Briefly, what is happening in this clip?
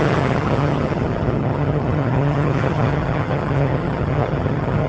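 Ocean surf breaking and washing up a sand beach: a continuous rush of water that swells louder a couple of times as waves come in.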